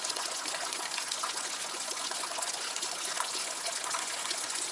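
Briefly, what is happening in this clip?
Steady rush of water falling and splashing into a pool, an even hiss that does not change.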